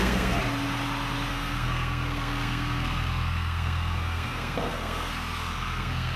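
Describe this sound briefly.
Diesel engines of construction machinery running steadily, a backhoe loader working beside a tipper truck.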